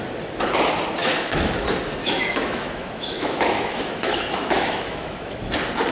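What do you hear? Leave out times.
Squash rally.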